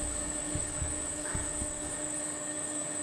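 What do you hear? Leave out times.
Steady mechanical hum of boiler-room plant, with a thin high whine above it and soft low thumps now and then.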